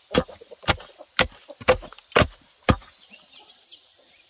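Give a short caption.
Chickens clucking over a steady high hum, with two runs of sharp knocks.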